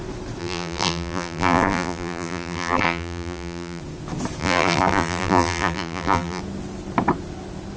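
Cardboard packaging and glossy paper inserts of a card-game bundle box being handled: scattered taps, clicks and rustles, with a sharp tap about three seconds in and a quick run of rustles around four and a half to five and a half seconds in.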